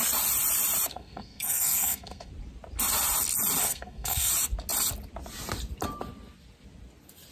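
Aerosol carburetor cleaner sprayed onto a disassembled small-engine carburetor in five short bursts, each under a second, flushing it out. A single sharp click about five and a half seconds in.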